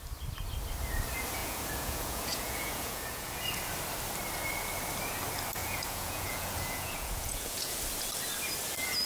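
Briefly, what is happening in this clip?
Forest ambience: scattered short bird chirps over a steady rushing background hiss.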